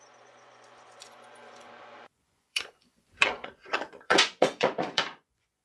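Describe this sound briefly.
Drill press motor running at slow speed.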